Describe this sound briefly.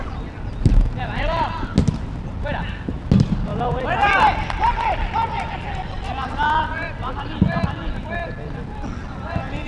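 Footballers shouting to each other across the pitch, with a few sharp thuds of the ball being kicked.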